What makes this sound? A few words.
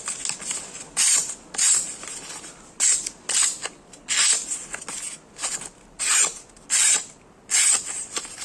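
knife cutting paper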